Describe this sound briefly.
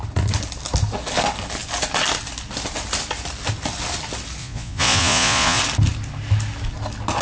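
Trading card packs from a Bowman Chrome hobby box being handled and torn open, with foil wrappers crinkling and rustling in irregular bursts.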